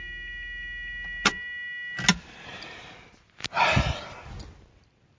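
A 1982 Mazda RX-7's dashboard warning buzzer sounds steadily with the key on, then stops with a click as the key is turned to start; the rotary engine does not crank, a sign of a flat battery that needs a boost. A short burst of rustling handling noise follows about four seconds in.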